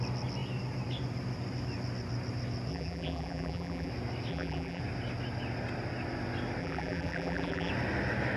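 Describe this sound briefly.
Insects trilling.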